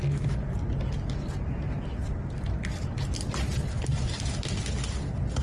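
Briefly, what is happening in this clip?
Hands stretching, squeezing and poking homemade slime, making irregular sticky clicks and pops over a low steady hum.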